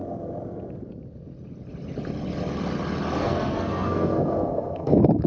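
Vespa scooter engine idling, then pulling away, its sound building as it gathers speed. From about five seconds in, loud, gusty wind buffeting on the microphone covers it.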